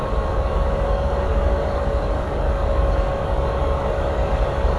Hangar à Bananes, Boulevard des Antilles, Nantes, France - A compact street sweeper is cleaning the Ground, Hangar A Bananes, Nantes